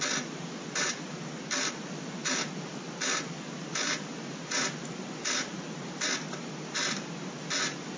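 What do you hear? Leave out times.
Hobby servo motor parking on its first power-up.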